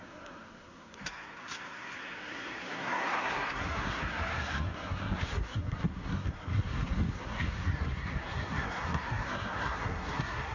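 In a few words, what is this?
car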